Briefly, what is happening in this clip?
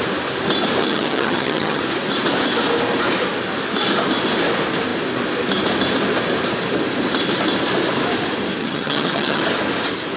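Loud, steady rumble of a long freight train of tank cars and boxcars rolling past, steel wheels running on the rails, with no letup.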